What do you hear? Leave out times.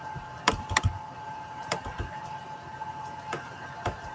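About six faint, sharp computer mouse clicks at uneven intervals, as the mouse scrolls a document down page by page, over a faint steady hum.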